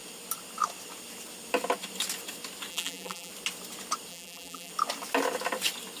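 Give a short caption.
Light handling sounds of varnish being mixed and brushed on: scattered clicks and taps.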